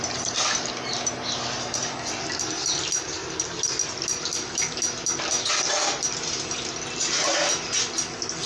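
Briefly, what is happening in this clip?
Tamarind pulp squeezed by hand in a plastic strainer, wet squelching and juice dripping into the pan, over a steady low hum.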